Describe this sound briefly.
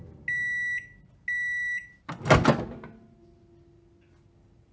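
Microwave oven finishing: its running hum winds down and stops.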